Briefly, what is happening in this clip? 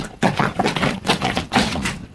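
Plastic bottle of Smooth-Cast 300 urethane resin being handled and poured.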